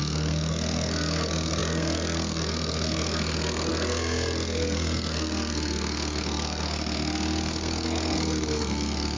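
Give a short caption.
Briggs & Stratton Quantum lawnmower engine running steadily at full throttle while the mower cuts grass. Its pitch sags and recovers a few times as the load changes.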